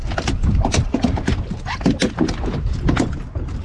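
A freshly caught bonito flapping on a fiberglass boat deck: a run of irregular knocks and slaps, several a second.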